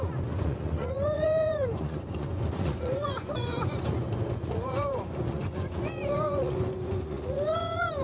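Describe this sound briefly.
A Test Track ride vehicle speeding round the outdoor high-speed loop, with a steady rush of wind and rumble on the microphone.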